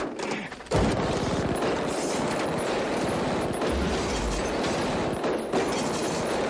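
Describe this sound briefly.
Film shootout gunfire.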